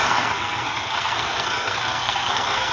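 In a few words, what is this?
truck engine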